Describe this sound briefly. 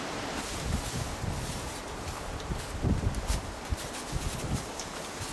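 Wind buffeting the microphone outdoors.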